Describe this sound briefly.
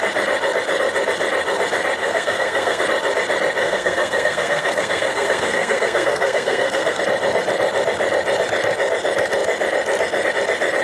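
Steady whirring hum of a G-scale model locomotive's electric motor and gears, with its wheels rolling along the track, heard close up from a camera riding on the train.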